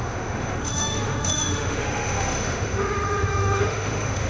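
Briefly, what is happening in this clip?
Added street ambience: a steady low rumble of motor traffic.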